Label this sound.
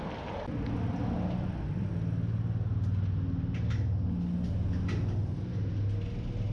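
road traffic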